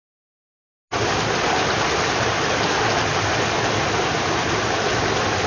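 Mountain stream rushing over rock ledges in a small cascade: a steady, even water noise that cuts in suddenly about half a second in, after dead silence.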